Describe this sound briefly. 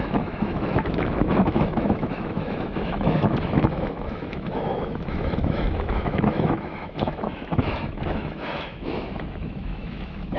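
Mountain bike riding down a rough, rocky trail: continuous tyre and drivetrain noise with frequent knocks and rattles as the bike hits rocks, and wind on the microphone.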